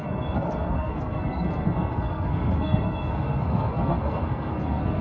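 Train running past with a steady low rumble.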